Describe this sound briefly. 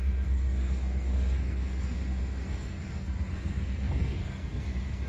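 Canadian National freight train passing at speed.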